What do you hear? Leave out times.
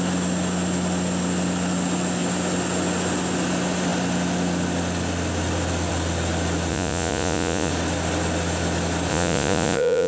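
Steady drone of a Bombardier Q400's twin Pratt & Whitney PW150A turboprops and six-blade propellers heard inside the cabin during the climb-out, with a strong low propeller hum.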